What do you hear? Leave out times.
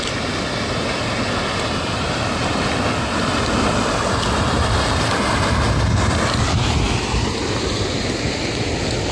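Wind rushing over the microphone in a steady stream.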